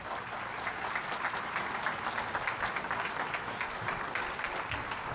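A large audience applauding: many hands clapping together, starting at once and holding steady.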